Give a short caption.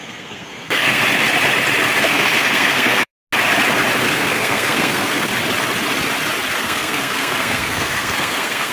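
River water running with a steady rushing sound.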